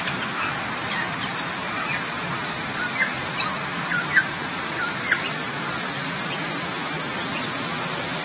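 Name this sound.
bird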